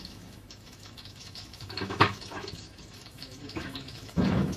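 Cooking oil pouring in a thin stream into a stainless steel grill pan, a faint trickle. A sharp click comes about two seconds in, and a louder knock near the end.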